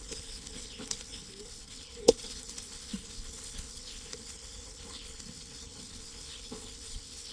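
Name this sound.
frying food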